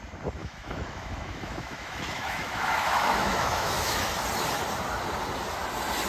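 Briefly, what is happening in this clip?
A Kintetsu 23000 series Ise-Shima Liner limited express electric train passing through the station at speed without stopping.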